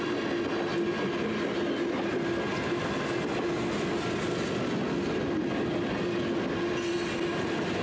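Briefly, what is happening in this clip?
CN diesel locomotive's chord horn.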